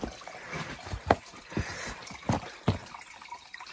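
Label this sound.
footsteps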